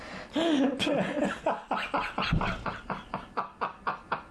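Laughter: a voiced start about half a second in, then a long run of short ha-ha pulses, about five a second.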